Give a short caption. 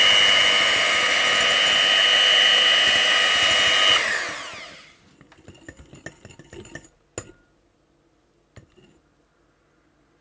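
Electric hand mixer whipping fresh cream.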